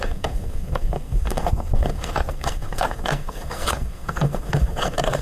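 Irregular small clicks and scrapes of a T9 Torx driver turning out the screws that hold an aircore gauge motor in a plastic instrument cluster.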